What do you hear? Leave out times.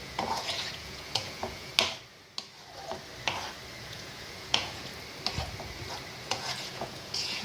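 Black spatula stirring tortellini in cream sauce in a white nonstick frying pan.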